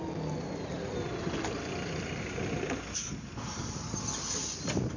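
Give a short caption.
MAZ 105.065 articulated city bus pulling in to a stop with its engine running and a falling whine as it slows.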